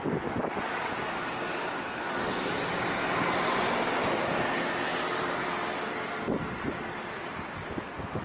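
A motor vehicle passing by, its noise swelling to a peak about three and a half seconds in and then fading. Wind buffets the microphone before and after the pass.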